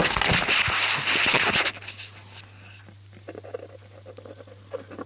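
A loud, noisy, crackling burst standing in for an explosion, dying down about one and a half seconds in to faint rustling.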